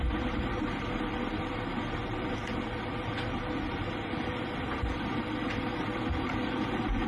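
A steady kitchen hum and hiss, with a few faint crinkles and soft knocks as a plastic packet of hot pot soup base is squeezed out over a pot.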